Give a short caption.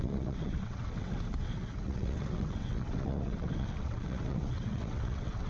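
Steady wind buffeting the microphone as a Yeti SB140LR mountain bike rolls fast down a dirt trail, with the tyres and bike rumbling over the ground underneath.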